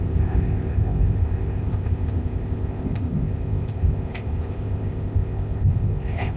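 A party fishing boat's inboard engine running steadily, a low even drone. A few faint clicks and knocks from the deck sound over it.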